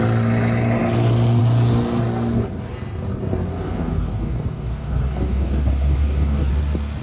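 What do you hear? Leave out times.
Car engine running at a steady speed with a strong, even note.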